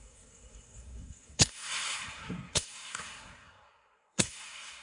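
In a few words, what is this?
gunshot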